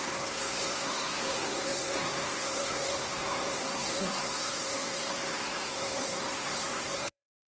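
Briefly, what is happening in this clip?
Steady hiss of compressed air from a paint spray gun laying clear coat on a car door, over the steady hum of the inflatable paint booth's blower fan.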